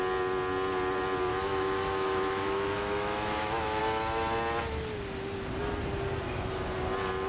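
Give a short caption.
Dwarf race car's motorcycle-derived engine at racing speed, heard on board.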